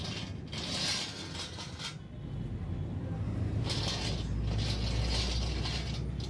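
Welded steel cart frame rolling over rough concrete and paving on its four caster wheels as it is pushed to test it. It rattles and grinds in two spells, with a pause of about a second and a half in the middle.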